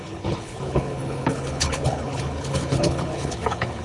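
Light, scattered knocks and taps of small plywood blocks being handled and set down on a plywood worktop, the sharpest about one and a half seconds in, over a faint steady hum.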